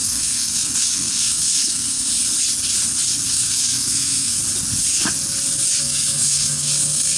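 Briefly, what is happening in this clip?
Pressure washer wand blasting a jet of water onto a concrete slab: a steady hiss of spray over a steady hum, washing the grinding slurry off the ground surface.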